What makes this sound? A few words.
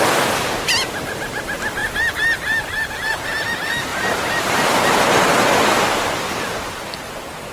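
surf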